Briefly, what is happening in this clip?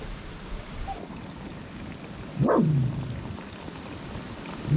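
Dog whining.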